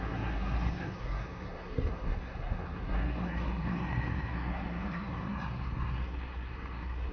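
Wheel loader's diesel engine running under load with a heavy rumble, plus a high whine that rises and falls in pitch and then holds steady. A single clunk comes about two seconds in.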